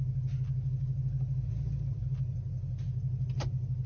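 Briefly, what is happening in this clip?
Car engine running with a loud, steady, pulsing low exhaust rumble, with a few light clicks over it.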